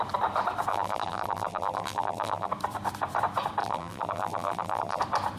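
Handheld fetal Doppler's speaker giving a rapid, crackling, pulsing whoosh while the probe is pressed and moved against a palm instead of a belly. It breaks off briefly about three and a half seconds in, then resumes.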